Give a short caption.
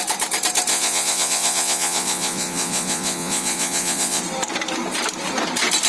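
Soosan SB43 hydraulic breaker on a backhoe arm hammering its chisel into the ground in rapid, even blows.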